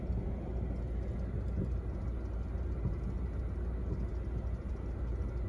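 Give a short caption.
Steady low rumble of a VIA Rail passenger train running along the track, heard from inside the passenger car, with a few faint knocks.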